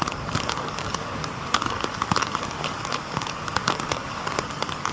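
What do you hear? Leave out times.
Tropical-storm wind and rain beating on a waterproof camera housing: a dense crackling patter over a steady rush.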